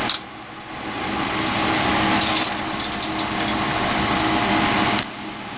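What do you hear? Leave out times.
Lampworking bench torch burning steadily.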